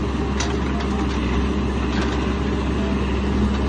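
Caterpillar 416F backhoe loader's diesel engine running steadily as the backhoe arm works, with a couple of faint knocks.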